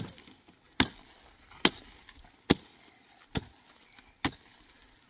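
Seven sharp, evenly spaced blows a little under a second apart: a hand tool striking steadily in building work.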